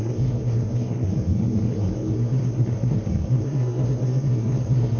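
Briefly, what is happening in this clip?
Z 20500-series (Z2N) double-deck electric train running.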